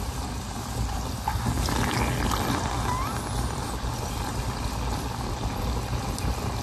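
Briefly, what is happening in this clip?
Food frying in hot fat.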